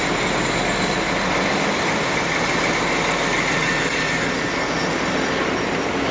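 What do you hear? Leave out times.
SU46 diesel locomotive running while shunting.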